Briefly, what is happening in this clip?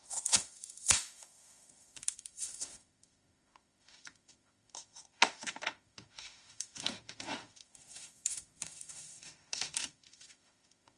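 Plastic slime tub opened and a clear green slime pulled out of it by hand: sticky crackling, popping and tearing sounds as the slime peels away from the tub.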